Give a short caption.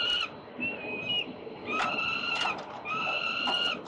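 Juvenile peregrine falcons giving a run of loud, drawn-out wailing calls.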